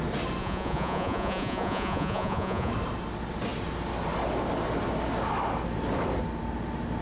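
Passenger door of a Semboku Rapid Railway 5000 series train sliding shut, heard from inside the car over the steady noise of the stopped train and platform. Near the end the doors meet with a thud, and the sound turns duller.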